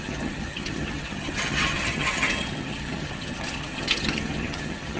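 A few faint, soft plops as ghee-fried cashews and raisins are dropped by hand into thick, milky payasam in a pot.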